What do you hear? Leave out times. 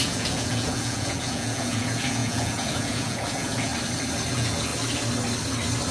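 Water running steadily from a bath tap into a bathtub, a constant splashing hiss.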